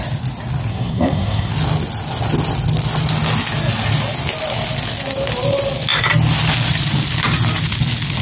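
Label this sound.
frying egg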